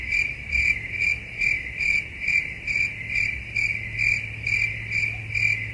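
Cricket chirping evenly, about two chirps a second, over a faint low steady hum.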